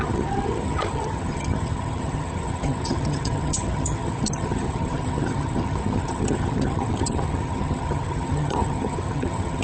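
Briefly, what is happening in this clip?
Scattered small clicks and taps of a precision screwdriver and tiny screws against a 3D-printed plastic RC axle as it is handled and screwed together.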